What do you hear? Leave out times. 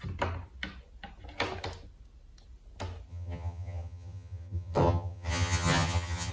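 Irregular clicks, knocks and thumps of things being handled and set down.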